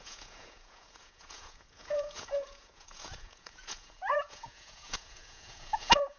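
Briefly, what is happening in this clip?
Footsteps crunching and rustling through dry grass and brush.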